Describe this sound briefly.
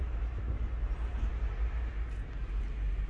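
Steady road noise inside a moving car: a loud low rumble with a fainter hiss above it.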